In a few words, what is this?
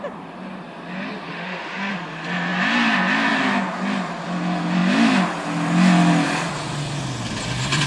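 rally car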